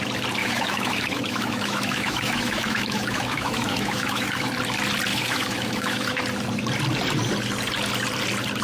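Pedicure foot-spa whirlpool jet churning and splashing the water in the basin around a pair of feet: a steady rush of water over a low, even hum.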